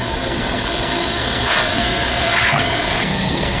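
Steady background hum and hiss, with two brief soft rustles a little before and after the middle.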